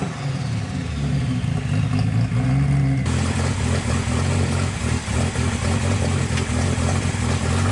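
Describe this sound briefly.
Turbocharged Vortec 4200 inline-six, fitted with an Artec T4 exhaust manifold and a Precision 7675 turbo, idling and being revved.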